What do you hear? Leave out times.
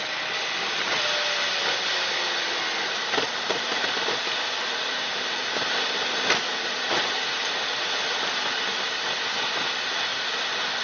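Steady noise of a car on the move.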